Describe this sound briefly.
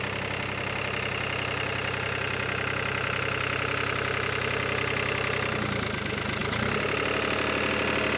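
Farm tractor's diesel engine running at light throttle while the mired tractor is winched out of the mud, just enough gas for its rear wheels to turn.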